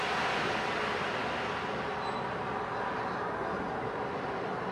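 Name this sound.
steam locomotive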